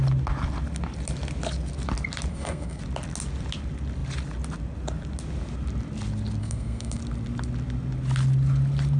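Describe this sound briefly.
Sticky white fruit-piece slime being stretched, folded and squeezed by hand, giving irregular sharp clicks and pops.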